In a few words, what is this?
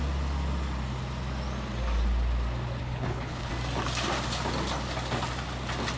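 diesel engine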